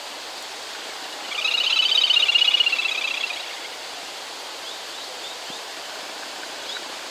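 Little grebe giving its rapid, high-pitched whinnying trill for about two seconds, swelling and then fading, followed by a few faint short chirps.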